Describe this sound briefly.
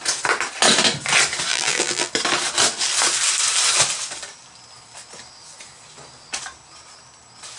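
Packaging being opened by hand: a plastic courier mailer bag, a cardboard box and bubble wrap crinkling and rustling in irregular bursts.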